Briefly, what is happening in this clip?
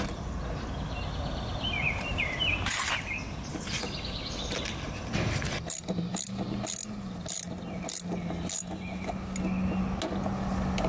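Small hand ratchet clicking in short, quick runs with pauses between them as a bolt is tightened.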